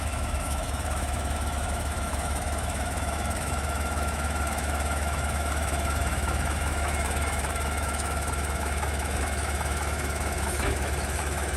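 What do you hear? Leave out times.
Mitsubishi BD2G bulldozer's diesel engine running steadily.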